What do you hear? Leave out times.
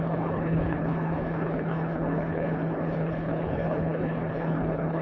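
Honda CBR500R motorcycle under way at road speed.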